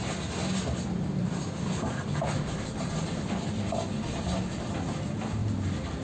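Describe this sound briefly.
Thin filo pastry sheets rustling and crinkling as they are pressed and folded into a baking dish.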